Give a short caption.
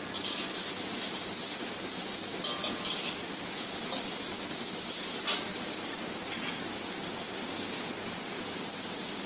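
Water spinach stems, shallots and garlic sizzling as they stir-fry in oil in a steel wok. A metal spatula scrapes and clinks against the pan now and then.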